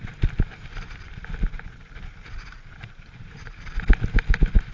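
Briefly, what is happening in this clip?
Giant mountain bike riding fast down a dirt trail.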